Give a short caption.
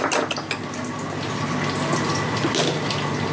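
A cleaver knocking on a cutting board as spring onions and chilli are chopped, scattered sharp knocks.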